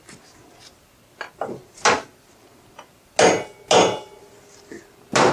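Hammer striking a brass punch against the rocker arm blocks of a BMW R90/6 airhead's cylinder head: four light metallic taps, the middle two close together and briefly ringing, with faint clicks between. The taps are taking out rocker arm end play until oil squishes out at the rocker.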